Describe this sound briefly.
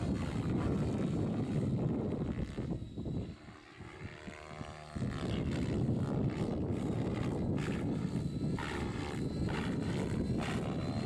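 700-size radio-controlled helicopter, converted from nitro to electric, flying aerobatics.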